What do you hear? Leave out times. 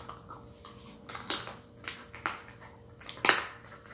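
A Welsh corgi chewing a dried lamb's neck treat.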